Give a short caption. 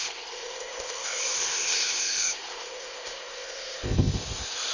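Corded angle grinder cutting a flat spot into the steel freewheel on a Razor MX650 rear hub. The motor's whine sags in pitch as the disc is pressed into the metal and climbs back when it eases off, several times over, above a harsh grinding hiss.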